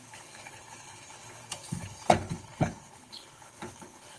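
A metal ladle stirring pork rib curry in an aluminium pot, with a few sharp clacks of ladle against pot about two seconds in.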